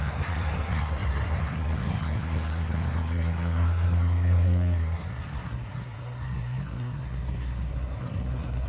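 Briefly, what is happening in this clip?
Cars passing on a nearby road: engine hum and tyre noise.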